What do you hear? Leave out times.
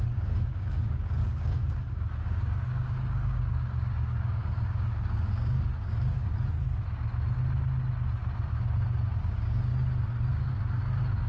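Diesel semi-truck engine running steadily.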